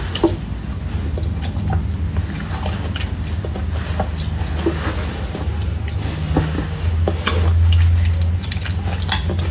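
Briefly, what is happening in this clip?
Close-up eating sounds of hardy kiwi berries (kiwi berries) being bitten and chewed: wet, squishy mouth noises with many small sharp clicks.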